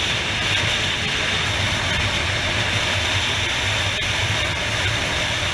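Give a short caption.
Motorcycle riding at road speed: a steady engine hum under the rush of wind on the handlebar-mounted microphone.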